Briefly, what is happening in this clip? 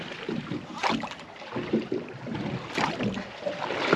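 Gusty wind buffeting the microphone over water splashing against the hull of a small boat at sea, in uneven surges.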